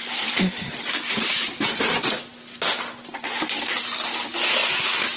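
Cardboard and paper packing rustling and scraping as an item is pulled out of a shipping box: a run of irregular crinkles, scrapes and light knocks.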